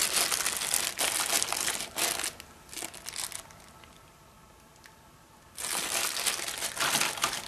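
Clear plastic zip-lock bags and packaging crinkling as they are handled, in two spells with a quiet pause of about two seconds in the middle.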